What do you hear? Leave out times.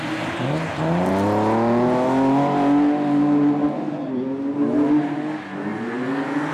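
Rally car engines being driven hard around a muddy dirt track, one car after another. The revs climb and fall again and again through gear changes and lifts.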